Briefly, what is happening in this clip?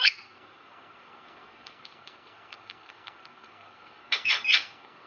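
Indian ringneck parakeet (rose-ringed parakeet) calling in loud, shrill squawks, given in about six short clusters with pauses between them.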